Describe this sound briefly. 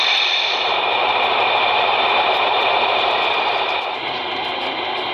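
1/14-scale RC Hino dump truck driving over gravel: the steady high whine of its electric motor and gearbox mixed with rolling noise.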